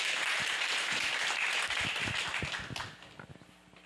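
Audience applauding: dense clapping that fades out about three seconds in.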